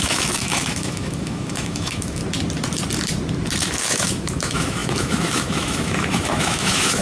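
Tissue paper crinkling and rustling as it is pulled out of a small paper box, in short irregular rustles, louder about halfway through and again near the end.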